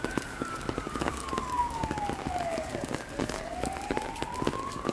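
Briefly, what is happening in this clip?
Emergency siren wailing slowly.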